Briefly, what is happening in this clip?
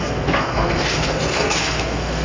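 Water hissing from a commercial pre-rinse sprayer in bursts as kitchen utensils are rinsed, over a steady machinery hum.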